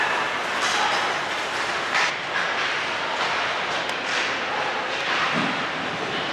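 Live ice hockey play in an arena: skates scraping on the ice, stick and puck clacks and scattered spectator voices over a steady hall rumble. One sharp crack about two seconds in, such as a puck hitting the boards.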